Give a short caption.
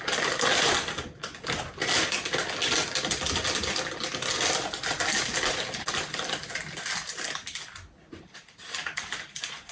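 MRE ration pouches and their plastic heater sleeve crinkling and rustling as they are handled: the pound cake pouch is pulled out and the chili mac pouch turned in its flameless heater.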